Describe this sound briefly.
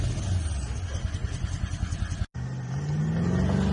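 Toyota Land Cruiser VDJ200's twin-turbo V8 diesel through an aftermarket turbo-back exhaust, revved repeatedly so the note rises and falls several times.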